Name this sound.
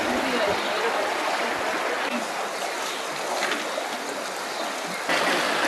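river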